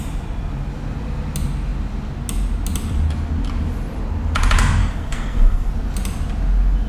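Sparse clicking of a computer keyboard and mouse, about a dozen separate clicks with a quick run of several taps about four seconds in, over a faint low hum.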